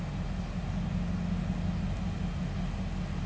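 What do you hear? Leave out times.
Steady rushing of the flooded Black Fork river running high and fast, over a heavy low rumble.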